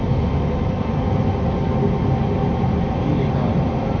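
Cabin running noise of a Kawasaki Heavy Industries C151 metro train (GTO-VVVF variant) travelling at speed, heard from inside a motor car: a steady rumble of wheels on rails.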